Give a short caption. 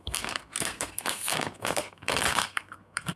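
A plastic packet being torn open and crinkled by hand, in repeated bursts of rustling with short pauses.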